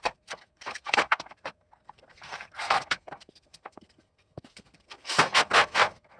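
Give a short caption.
Irregular clicks, taps and scrapes of a long level and a pencil on a thin metal sheet lying on a steel workbench.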